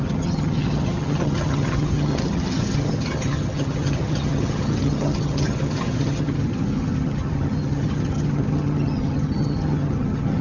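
A fishing boat's engine and net hauler running with a steady hum while the gill net is hauled aboard. Gulls call a few times over it.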